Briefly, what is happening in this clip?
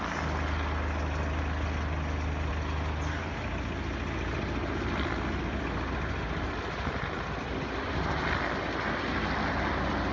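Two vintage helicopters flying overhead together, a steady drone of rotors and turbine engines.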